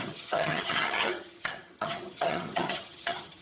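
Rinsed quinoa grains toasting in a little oil in a small saucepan, stirred round in repeated scraping strokes, about two a second, over a light sizzle as the moisture cooks off the grains. One sharper tap comes about halfway through.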